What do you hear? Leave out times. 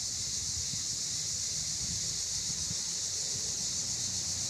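Steady high-pitched buzzing of insects, unchanging in pitch and level.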